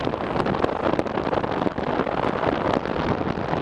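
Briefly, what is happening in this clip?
Wind buffeting the microphone on a moving bike: a steady, loud rushing noise, with road and vehicle noise underneath.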